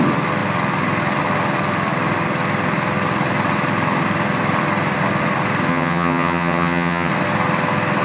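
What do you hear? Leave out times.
Gasoline-engine inflator fan running steadily at high speed, blowing cold air into a hot air balloon envelope during cold inflation.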